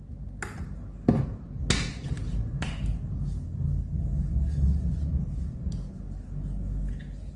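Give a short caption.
Palms smacking together to spread aftershave lotion: a lighter tap.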